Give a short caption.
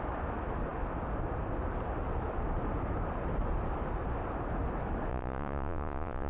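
Black Sea surf, still rough after a storm, breaking and washing over the sand at the water's edge: a steady, loud rush with a deep rumble underneath.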